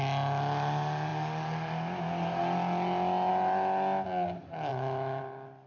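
A race-prepared small hatchback's engine is held at high revs as it accelerates through a cone slalom. About four and a half seconds in the revs drop sharply at a lift or gear change, then climb again before the sound fades out near the end.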